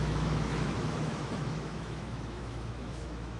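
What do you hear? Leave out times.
Suspended monorail train pulling into the station.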